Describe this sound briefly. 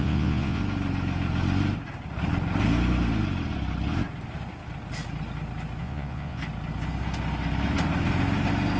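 Heavy earthmoving machine's engine running and revving up and down under load, its pitch rising and falling repeatedly.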